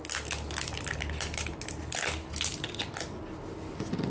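Crinkling and crackling of a roll of washi tape being unwrapped and its paper label sticker peeled off by hand, a quick run of small crackles that dies down about three seconds in.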